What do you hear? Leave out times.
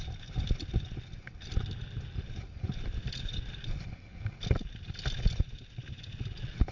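Mountain bike descending a dirt and gravel trail at speed: wind rumbling across the action camera's microphone, tyres rolling over the ground, and the bike rattling and clattering over bumps throughout.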